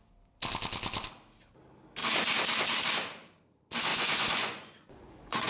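PTS Mega Arms MKM AR15 gas blowback airsoft rifle firing four short full-auto bursts, its blowback bolt cycling with each shot. The first and last bursts break into rapid separate shots, while the middle two run together into a continuous rush.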